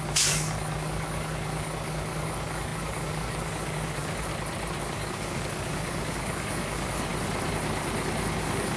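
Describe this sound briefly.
A heavy diesel engine running steadily, with two short, sharp hisses of released air.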